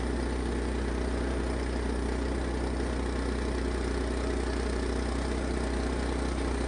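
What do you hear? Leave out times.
Woodland Mills HM122 portable bandsaw mill running steadily, its gas engine under load as the blade cuts through a poplar log.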